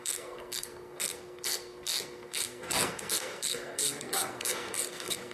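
Hand ratchet clicking as it tightens the bolts of a motorcycle handlebar switch housing: short sharp clicks about two a second, coming faster, about four a second, from about two and a half seconds in.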